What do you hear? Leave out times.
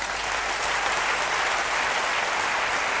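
A large audience applauding.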